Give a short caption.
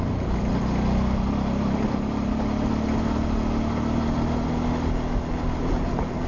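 Suzuki V-Strom 650's 645 cc V-twin engine running at steady riding revs on a gravel track, its pitch dipping and picking up again a few times with the throttle, over a constant noisy rumble.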